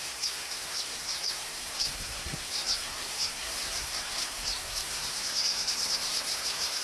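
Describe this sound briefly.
Baya weaver calling.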